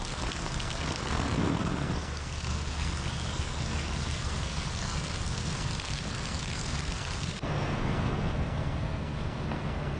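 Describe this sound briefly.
Heavy rain pouring onto wet pavement and puddles: a steady, loud hiss of splashing drops.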